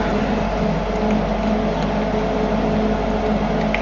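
Steady hum of a benchtop glycol keg dispenser's refrigeration unit running, while beer runs from its tap into a plastic jug.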